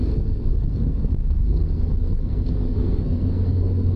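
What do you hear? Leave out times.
Car engine and road noise heard from inside the cabin while driving: a steady low rumble.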